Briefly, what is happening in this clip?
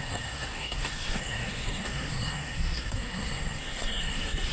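Insects singing with a steady high drone, a few short bird chirps, and light irregular knocks as a machete works at the base of a wooden stick.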